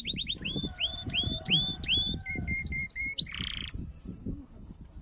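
Domestic canary singing: a fast trill of repeated notes, then slower rising whistled notes, a row of short even notes and a brief buzzy note, stopping about four seconds in.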